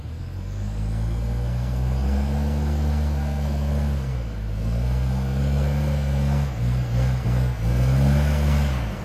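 Toyota Land Cruiser Prado's engine revving up and down repeatedly as the 4x4 pulls up a muddy trail, its pitch rising and falling several times, briefly stuttering about seven seconds in and climbing again near the end.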